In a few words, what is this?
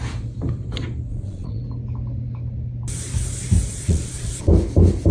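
scrubbing pad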